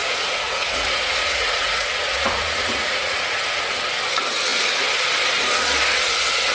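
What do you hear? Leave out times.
Chopped tomatoes sizzling steadily in hot oil in a pressure cooker.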